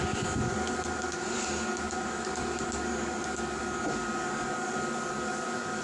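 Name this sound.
keypad buttons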